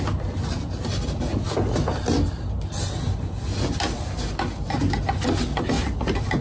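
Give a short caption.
Twin-and-earth cable being pulled through a hole in a plasterboard ceiling and fed down to a switch box: the PVC sheath rubs and scrapes, with a few sharp knocks.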